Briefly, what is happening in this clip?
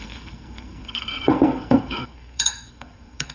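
Ceramic plates and bowls set down on a table with sharp clunks.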